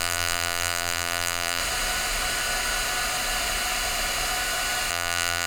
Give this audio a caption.
Sound effects > Objects / House appliances
MACHAppl-Blue Snowball Microphone Hair Dryer, Turn On, Run, Turn Off, High Nicholas Judy TDC
A hair dryer turning on, running at high and turning off.
Blue-brand, Blue-Snowball, hair-dryer, high-speed, run, turn-off, turn-on